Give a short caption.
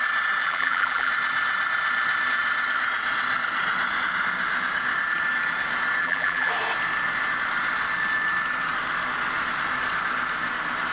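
HO scale model freight train running past, giving a steady engine-like drone with a constant high whine. It grows slightly quieter as the locomotives draw away and the long string of hopper cars rolls by.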